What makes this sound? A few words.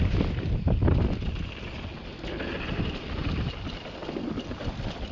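wind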